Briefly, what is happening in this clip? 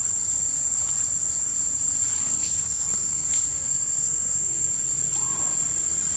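Steady high-pitched insect drone over a low rumble.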